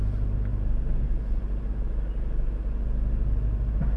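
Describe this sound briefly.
Steady low rumble of a vehicle, heard from inside the car.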